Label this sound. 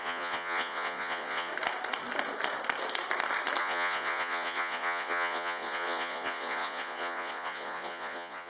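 applause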